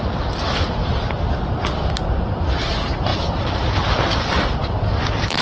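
Sleeping bag fabric rustling and scraping as hands open it out and smooth it flat, with a few small clicks, over a steady low wind rumble. A brief, much louder bump or rustle comes near the end.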